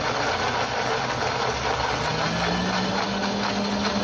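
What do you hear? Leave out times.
Countertop blender motor running, blending avocado, cilantro and sour cream into a creamy guacamole.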